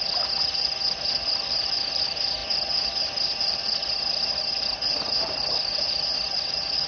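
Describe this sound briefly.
Night insect chorus: crickets trilling in a steady, high-pitched, unbroken pulse, with faint steady lower tones beneath.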